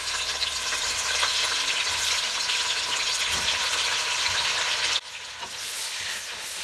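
Cubes of beef sizzling as they sear in hot rendered beef suet in a steel pot. The sizzling drops sharply quieter about five seconds in.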